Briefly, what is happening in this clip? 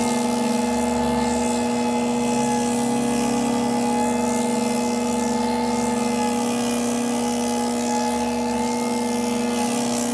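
A small bench-top edge sander's electric motor running with a steady hum while the edge of a glued, layered leather belt is sanded on its drum, giving a continuous hiss.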